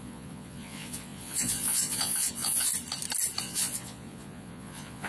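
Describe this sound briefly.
Bangles clinking and jingling in quick spells, with short pauses, as a wooden rolling pin is pushed back and forth over paratha dough on a marble rolling board.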